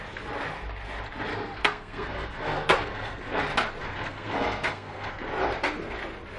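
Vacuum cleaner floor head pushed back and forth over carpet, with a sharp clack about once a second over a steady hiss.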